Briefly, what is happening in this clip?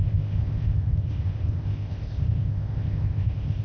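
Yurikamome 7000-series rubber-tyred automated guideway train running along its concrete guideway, heard from inside the car as a steady low rumble of tyres and running gear.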